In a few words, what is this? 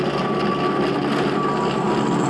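drill press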